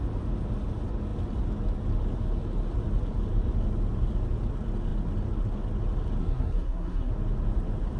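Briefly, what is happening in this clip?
Steady low rumble of a car's tyres and running gear on a snow-covered motorway, heard from inside the cabin.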